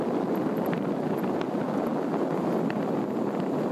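Steady wind noise buffeting the microphone of a handcycle rider on the move.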